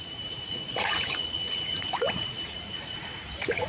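Three faint, small splashes and drips of water at the surface of a fish pond, about a second apart.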